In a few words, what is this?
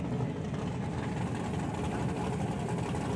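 car engine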